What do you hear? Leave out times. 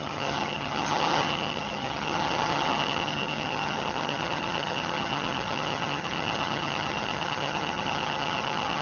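Steady engine drone, with a generator running close by mixed with the decorated truck's idling engine.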